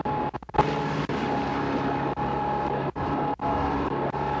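A boat engine running at a steady speed, a constant drone with a fixed whine. It drops out for an instant a few times.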